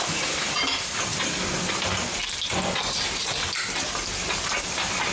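Close-miked eating sounds: chewing, with a spoon and fork scraping and clicking on ceramic plates as food is scooped up.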